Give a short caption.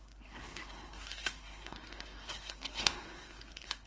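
Wrapping around a tight stack of beer mats being slit and torn open with a small knife: irregular crinkling and tearing.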